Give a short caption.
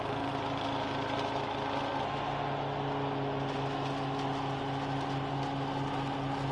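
Toro TimeMaster 30-inch walk-behind mower's engine running steadily as the mower is pushed through dry fallen leaves, cutting and bagging them, with an even pulsing hum.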